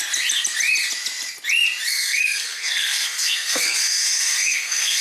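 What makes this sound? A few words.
cockatiel chick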